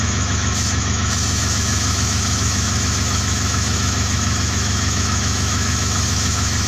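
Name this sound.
air compressor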